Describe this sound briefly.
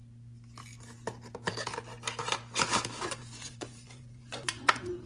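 A small paperboard box being handled: card flaps rubbing and scraping, with scattered light clicks as a plastic camera mount is slid about inside it and the lid flap is folded and tucked shut.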